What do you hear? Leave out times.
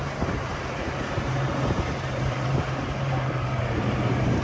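Jeep driving: a steady low engine hum under a dense rush of wind and road noise.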